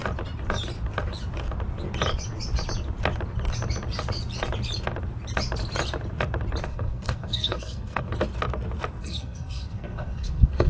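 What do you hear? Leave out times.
Small birds chirping in the background over many short clicks and knocks.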